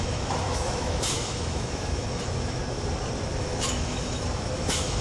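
Barbell with bumper plates being snatched and lowered, giving several sharp metallic clanks and clicks of plates and bar, over a steady loud rumble of background noise.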